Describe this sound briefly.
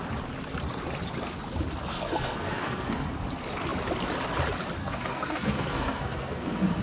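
Steady wind noise on the microphone mixed with calm sea water washing against shoreline rocks, broken by a couple of sharp clicks.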